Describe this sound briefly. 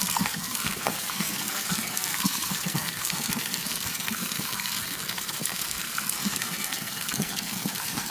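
Thin stream of water from a garden-hose nozzle splashing steadily into a shallow inflatable paddling pool, with irregular sharper splashes as a small terrier wades and snaps at the stream.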